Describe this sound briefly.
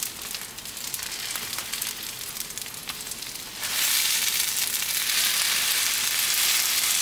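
Egg frying in hot oil in a non-stick pan.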